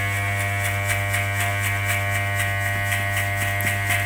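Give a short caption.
Wahl Magic Clip cordless hair clipper running with a steady electric buzz as it cuts short hair on the side of the head in a fade.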